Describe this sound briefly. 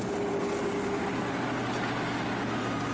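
2006 John Deere 328 skid steer's 82 hp turbo diesel running at steady working revs as the loader drives and works.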